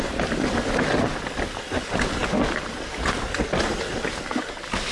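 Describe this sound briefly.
Mountain bike riding over rough, rooty trail, picked up by a chest-mounted camera: a steady low rumble of the tyres with irregular knocks and rattles from the frame and chain.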